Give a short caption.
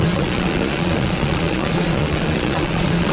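Disneyland Railroad steam train standing at the station, a steady low hum running under it.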